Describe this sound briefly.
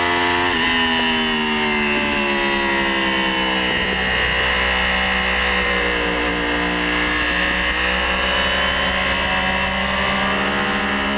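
Onboard sound of a sport motorcycle's inline-four engine under way at speed, with wind rushing past. The engine note sweeps up and down as the throttle opens and closes, dropping sharply several times.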